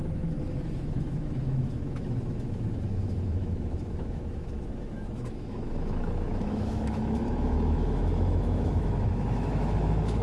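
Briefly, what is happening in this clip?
Hino Liesse II minibus under way, heard from the passenger cabin: its four-cylinder diesel runs through a five-speed automatic over steady road noise.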